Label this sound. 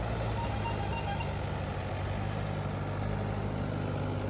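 tractor engine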